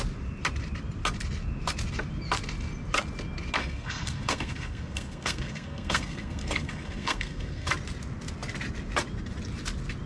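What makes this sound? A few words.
wood cutting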